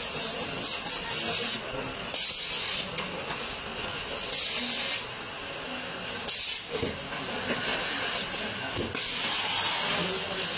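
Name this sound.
air gun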